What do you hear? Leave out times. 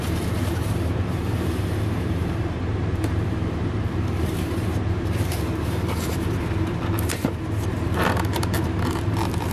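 Steady low mechanical hum with no clear source.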